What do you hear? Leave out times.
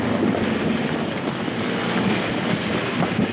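A steady rushing noise.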